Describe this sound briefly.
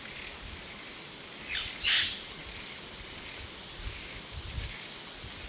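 Insects droning on one steady high note, with scattered short bird chirps, heard from a car moving through forest with the window open.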